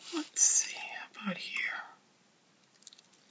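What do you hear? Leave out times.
Soft rubbing as a ball stylus tip is wiped clean on a paper towel.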